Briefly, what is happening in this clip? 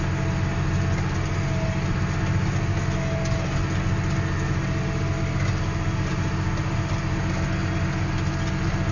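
Tractor engine running steadily under load, heard from inside the cab while it pulls a seed drill: a steady low drone.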